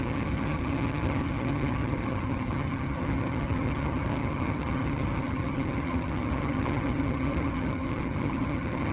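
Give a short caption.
Ultralight aircraft's engine running steadily in flight, with a constant drone and rushing air noise.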